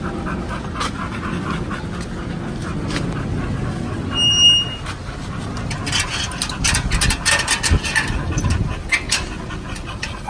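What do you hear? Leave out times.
Pit bull terrier panting hard and fast with its mouth open, in an even rhythm.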